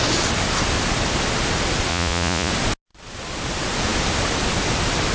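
Steady hiss of a voice recording's background noise between sentences. About three seconds in it cuts out to dead silence for a moment, then swells back in over about half a second, as at a splice between recorded segments.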